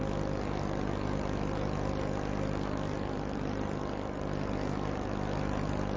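Boat engine running steadily at an even pitch, a low continuous drone that holds without revving up or down.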